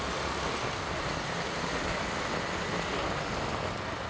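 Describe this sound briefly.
Street traffic.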